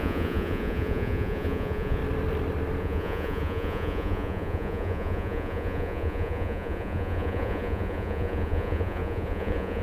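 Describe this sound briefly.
Motorcycle engine running under way on a ride.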